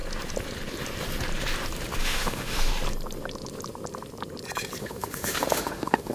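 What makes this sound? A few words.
cooking pot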